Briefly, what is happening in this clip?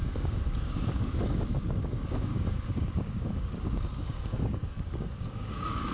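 Motorcycle engine running under way, with road and wind noise.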